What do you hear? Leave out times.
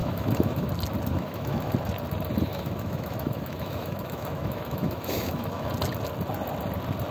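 A vehicle on the move.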